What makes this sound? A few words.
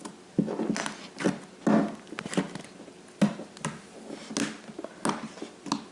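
slime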